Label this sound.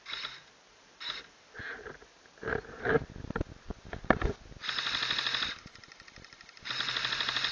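airsoft gun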